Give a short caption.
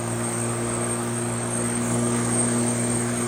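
Corded electric lawnmower running and cutting overgrown grass: a steady motor hum over the whir of the blade.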